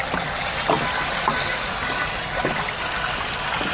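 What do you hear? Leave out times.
Steady, faint outdoor background hiss with no clear single source.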